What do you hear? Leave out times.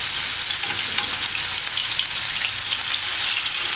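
Chicken breasts frying in hot oil in a nonstick grill pan on a gas burner.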